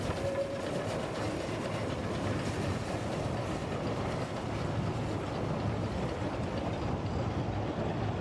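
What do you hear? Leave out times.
Narrow-gauge steam train approaching and passing close by, its locomotive and carriages making a steady rumble and clickety-clack of wheels on the rails.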